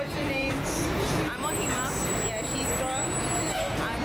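Busy city street traffic with people talking over it, and a thin, steady high whine running through the second half.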